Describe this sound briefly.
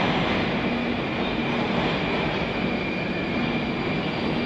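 Metro train running in an underground station: a steady rumble of wheels on rail with a steady high-pitched whine over it.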